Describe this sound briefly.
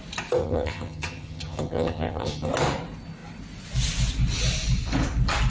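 Metal parts being handled and set in place: scattered clicks and knocks as the laser welder's metal lamp-cavity housing is fitted onto its mounting plate.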